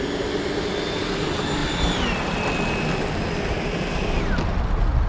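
E-flite F-15 Eagle RC jet's electric ducted fans whining in flight over a steady rush of air. The whine drops in pitch about one and a half seconds in and fades out near the middle, then comes back about a second later.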